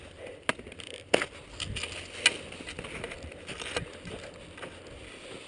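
Skis scraping and sliding through heavy, slushy snow, with a few sharp clicks and knocks along the way.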